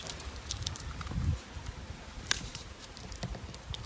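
Kitchen knife slicing hot chili peppers on a cutting board: a scattering of light, irregular taps of the blade on the board.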